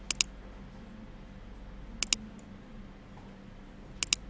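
Computer mouse button clicked three times, each a quick double tick, about two seconds apart, over a faint steady hum.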